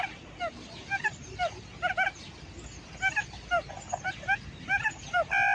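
Quail calling: a quick, irregular stream of short, high peeping notes, often several close together, with one louder held note near the end.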